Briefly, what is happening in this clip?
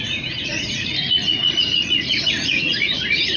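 Many caged oriental magpie-robins (kacer) singing at once in competition, a dense chorus of overlapping whistles, trills and chattering notes.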